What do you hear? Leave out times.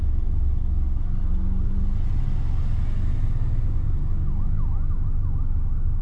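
Steady low rumble of a car driving, from its engine and tyres on the road.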